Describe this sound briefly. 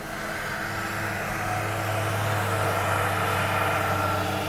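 A motor vehicle drives slowly past.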